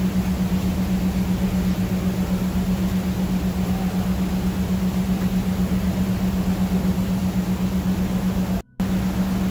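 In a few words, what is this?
motor hum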